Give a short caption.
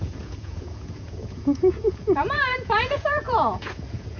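Horses' hooves on a sand riding arena at a canter.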